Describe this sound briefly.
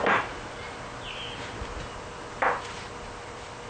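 Hammer blows driving parts onto the nose of a Porsche 912 crankshaft through a metal driver, each blow a sharp knock with a metallic ring.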